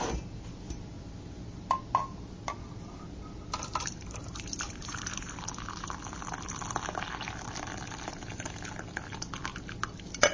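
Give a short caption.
A few sharp clinks of a metal mesh strainer against a ceramic mug.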